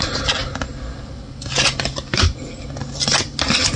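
Glossy Topps Widevision trading cards being handled and slid past one another as the top card is moved to the back of the stack, with a few faint, brief snaps of card edges, the clearest about two and a half seconds in and near the end.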